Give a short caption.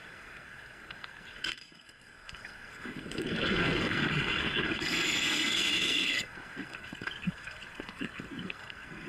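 Scuba diver breathing through a regulator underwater.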